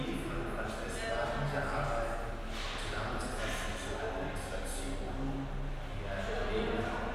frankfurt/main, domstraße: museum für moderne kunst - the city, the country & me: museum of modern art
video during the exibition "franz west - where is my eight?"
the city, the country & me: september 27, 2013